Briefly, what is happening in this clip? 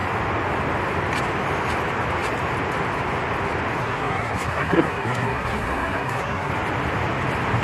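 Steady outdoor background noise with a few faint clicks and rubs from gloved hands handling the rubber boots of a float switch plug connector.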